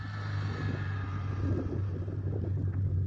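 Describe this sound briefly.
Classic Mini's A-series four-cylinder engine held at steady revs while the car slides round in circles on snow.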